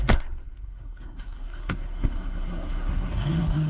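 Sounds inside a car: sharp clicks about a third of a second and two seconds in, with a thump just after the second, over a low steady hum from the car.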